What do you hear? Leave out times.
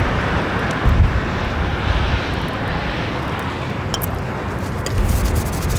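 Uneven low outdoor rumble with a steady hiss and a few faint clicks.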